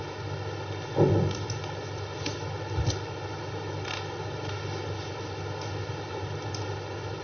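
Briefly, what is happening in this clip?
Steady low hum and hiss of the recording room.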